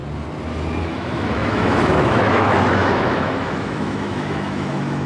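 A car driving past on the road, growing louder to a peak about halfway through and then fading away.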